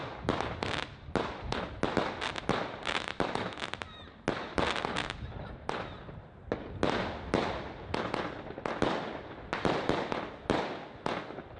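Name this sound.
firework cake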